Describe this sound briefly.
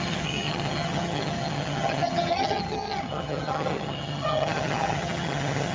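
Men shouting slogans in several spells, over steady street traffic noise with a vehicle horn.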